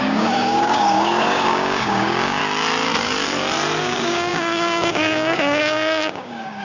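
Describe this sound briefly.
Two drift cars in a tandem slide: engines revving hard with pitch rising and falling as the throttle is worked, over tyres squealing and skidding.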